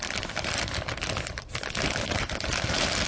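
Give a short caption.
Clear plastic bags holding a model kit's plastic runners crinkling as they are handled, in irregular bursts with several louder stretches and quieter pauses between.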